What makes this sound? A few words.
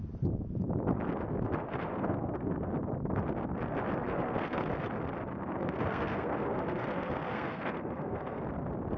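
wind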